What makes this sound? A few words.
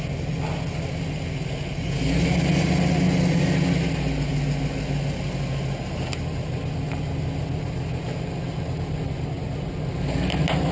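pickup truck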